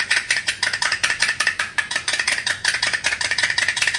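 Metal spoon briskly beating an egg, yogurt and honey mixture in a small glass bowl: fast, even clicks of the spoon striking the glass, about ten a second.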